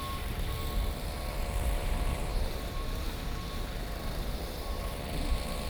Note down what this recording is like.
Birdsong, Construction noise, Mower, Traffic Sound